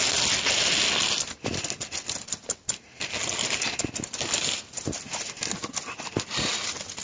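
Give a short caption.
Tiny Prague ratter puppies scrabbling about on rock and being handled: an irregular run of soft rustling and scratching with many small clicks.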